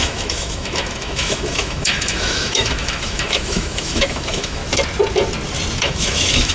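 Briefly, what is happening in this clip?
Irregular sharp clicks and light knocks of a metal under-panel side piece and its fasteners being handled and fitted under a car.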